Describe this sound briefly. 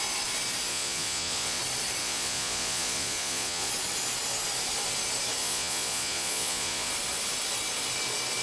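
Wet tile saw running, its water-cooled diamond blade spraying as a ceramic tile is cut.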